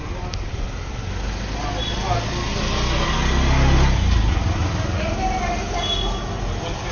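Low rumble that swells about halfway through, with indistinct voices in the background.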